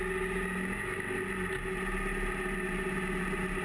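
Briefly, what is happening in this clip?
Motorcycle engine running at a steady speed while riding, heard from a camera mounted on the bike.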